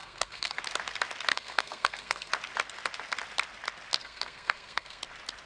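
Audience applauding: many scattered, separate hand claps, welcoming a dance team as it bows after its greeting.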